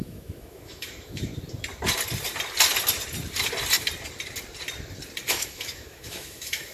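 Level crossing barrier booms coming up to upright, with a run of light clicks and rattles as they settle, over a low rumble outdoors.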